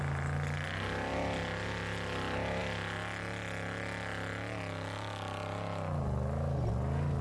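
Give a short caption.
Willys CJ5 off-road competition car's engine revving hard under full load, its pitch rising and falling again and again as it climbs a loose gravel slope.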